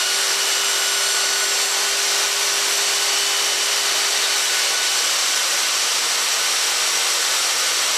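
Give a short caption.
A steady rushing machine noise runs throughout.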